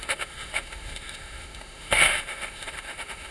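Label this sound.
footsteps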